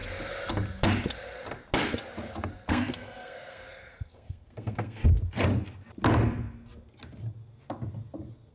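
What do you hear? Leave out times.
A nail gun firing nails through plywood sheathing into wooden studs.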